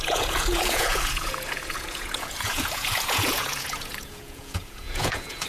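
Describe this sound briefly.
Water sloshing and splashing at a small boat's hull while a hooked trout is played to the boat.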